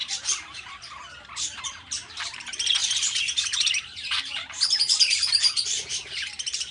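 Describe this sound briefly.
A flock of budgerigars chattering and warbling without pause.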